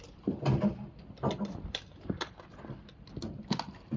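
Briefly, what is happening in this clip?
Irregular metallic clanks, knocks and jingling from a rescue tripod, its winch line and harness hardware as a firefighter climbs out of a manhole shaft. The knocks come unevenly throughout.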